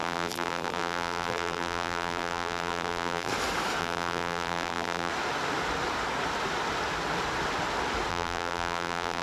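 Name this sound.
stream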